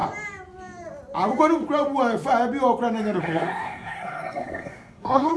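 A man chanting in loud, drawn-out calls: a first call falling in pitch, then a longer run of sung calls that fades a little before another begins near the end.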